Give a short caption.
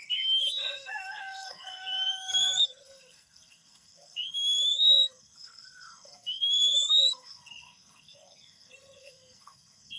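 Male Oriental magpie-robin singing.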